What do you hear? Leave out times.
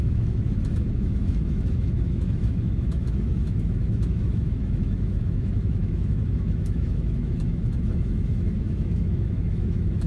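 Cabin noise of a Boeing 737 during its landing rollout, ground spoilers up: a loud, steady low rumble of engines and runway wheels that eases slightly as the aircraft slows.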